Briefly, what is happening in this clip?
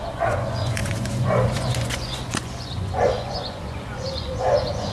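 An animal calling with short, sharp yips, many times over in bursts of several calls.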